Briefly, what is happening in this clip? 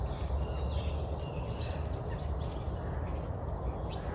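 Woodland birds singing and calling in a dawn chorus, with many short whistled phrases and warbles overlapping, over a steady low rumble.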